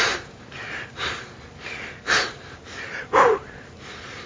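A man breathing hard under exertion during bicycle crunches: sharp, noisy exhales about once a second, one of them with a short grunt.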